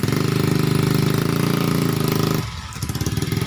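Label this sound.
motorcycle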